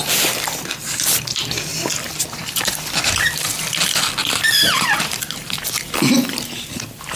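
Close-up mouth sounds of people eating: chewing and crackling bites into puffed fuchka (pani puri) shells and sips from a juice carton, with a falling squeak about five seconds in and a louder short noise about a second later.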